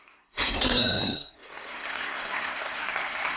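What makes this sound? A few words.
applause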